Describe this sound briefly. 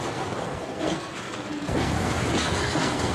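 Freight train of covered hopper cars rolling past, steel wheels clicking over rail joints with a steady rumble.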